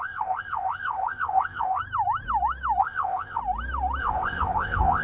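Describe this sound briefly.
Police motorcycle siren wailing fast.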